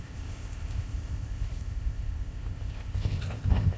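Jeep Wrangler Rubicon's engine running at a low crawl over a rocky trail rut. About three seconds in there is a louder stretch of crunching and knocking as the tyres work over the rocks.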